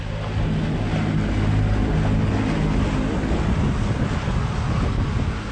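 Wind buffeting the microphone over the rush of waves on open sea, with a low steady hum underneath.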